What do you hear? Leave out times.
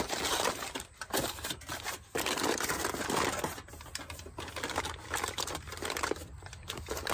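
Aluminium foil crinkling and rustling in irregular bursts with brief pauses as it is folded by hand around a stuffed bell pepper.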